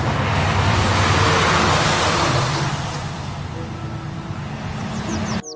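Heavy articulated trucks, a silo tanker among them, driving past on a road. Their engine and tyre noise swells to a peak about two seconds in, then fades as they move away, and cuts off just before the end.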